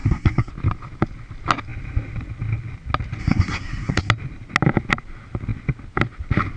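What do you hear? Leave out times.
Footsteps crunching in snow, an irregular run of sharp crunches and scuffs, with rustling and knocking of the body-mounted camera as the walker moves.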